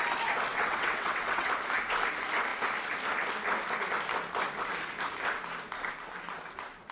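Audience applauding, many hands clapping at once; the applause thins out over the last couple of seconds and then cuts off abruptly.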